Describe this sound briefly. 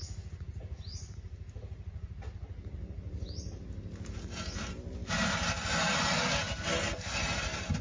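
Outdoor ambience.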